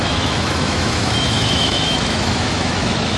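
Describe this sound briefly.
Busy city street traffic with buses and cars moving past and many short vehicle horn toots throughout.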